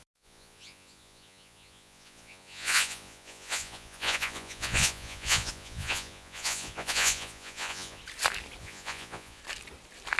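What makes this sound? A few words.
footsteps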